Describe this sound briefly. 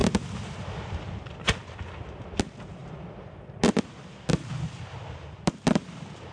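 Daytime aerial fireworks bursting.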